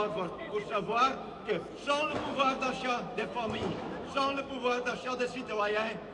Place de la Monnaie, Bruxelles, Belgique - Speeches at the demonstration.
Discours lors de la manifestation syndicale pour le pouvoir d’achat.
Speeches at the trade union demonstration for purchasing power.
Tech Note : Sony PCM-M10 internal microphones.
Brussel-Hoofdstad - Bruxelles-Capitale, Région de Bruxelles-Capitale - Brussels Hoofdstedelijk Gewest, België / Belgique / Belgien, 21 September 2022